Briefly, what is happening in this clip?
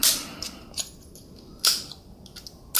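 Sharp metallic clicks from a steel punch and small parts working against an airsoft Glock's frame as the slide lock lever is pushed out. There are four clicks.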